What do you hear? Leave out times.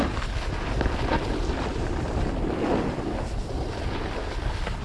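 Wind buffeting a helmet-mounted camera's microphone during a snowboard run, a steady low rumble, with the snowboard's edge scraping over packed snow in swishes on the turns, about three in all.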